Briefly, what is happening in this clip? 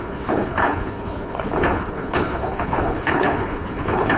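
Wooden spatula stirring thick vegetable soup in a red nonstick pan, with faint, irregular taps and scrapes against the pan. The soup is being thickened with cornflour.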